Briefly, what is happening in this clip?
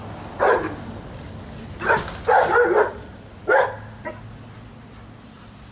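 Dog barking at a delivery truck on the other side of the fence. The barks come singly and irregularly.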